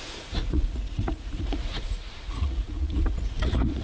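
Handling noise from gloved hands bumping and adjusting the camera on its mount: a string of knocks, clicks and rubbing, with one louder knock near the end.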